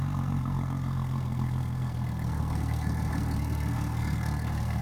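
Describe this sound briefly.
Yamaha F250 250 hp four-stroke V6 outboard idling steadily just after start-up, run out of the water on a flushing hose.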